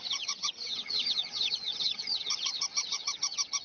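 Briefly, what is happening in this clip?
A flock of baby chicks peeping, many high, short, falling cheeps overlapping without pause.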